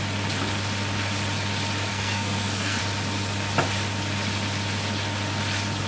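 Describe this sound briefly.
Wooden spoon stirring chickpeas and vegetables in a steel frying pan.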